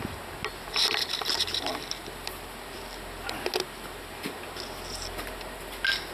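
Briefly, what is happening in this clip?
Handling noise from a handheld camera being moved about: scattered soft clicks and rustles over a steady low hum.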